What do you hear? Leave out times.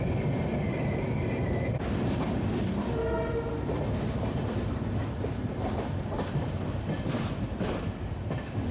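Passenger express train running, heard from on board, with steady rumble and wheel clatter.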